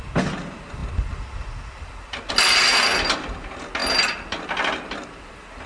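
Railway passenger car rolling slowly during shunting: a metallic clank about half a second in, then a hiss lasting about a second around the middle, followed by two shorter hissing bursts from the car's running gear and brakes.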